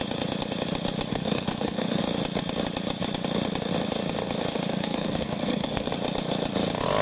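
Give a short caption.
Stihl 070 two-stroke chainsaw at full throttle, ripping lengthwise through a log to mill boards.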